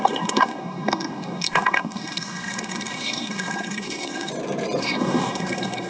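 A few sharp clicks and knocks of things handled at a bathroom sink, then a toothbrush scrubbing teeth softly and steadily.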